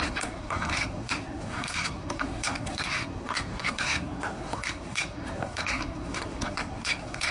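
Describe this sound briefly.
Metal spoon stirring dry ground spices in a small glass bowl: a quick, uneven run of light clinks of spoon on glass with gritty scraping in between.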